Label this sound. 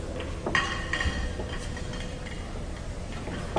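pool balls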